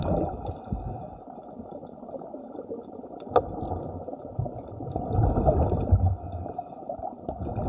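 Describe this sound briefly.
Diver's breathing regulator underwater.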